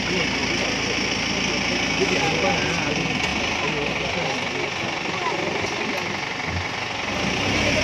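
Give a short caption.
Indistinct chatter of several people over an idling vehicle engine.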